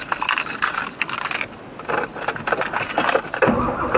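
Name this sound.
car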